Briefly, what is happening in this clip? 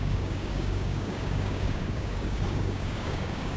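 Water washing past a sailing yacht's hull, with wind rushing over the microphone.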